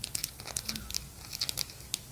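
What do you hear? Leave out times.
Fast tapping of long acrylic fingernails on a small white plastic container: quick, light, crisp clicks in bursts with short pauses between them.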